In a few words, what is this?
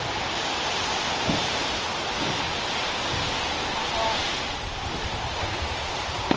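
footsteps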